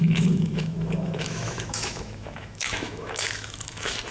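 Close-miked eating: a person chewing and crunching food, with three sharp crunches in the second half.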